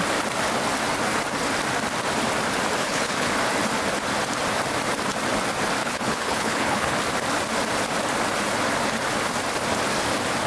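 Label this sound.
stream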